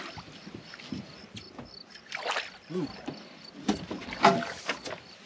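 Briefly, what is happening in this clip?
Scattered knocks and clatter on a fishing boat while a hooked catfish is brought alongside.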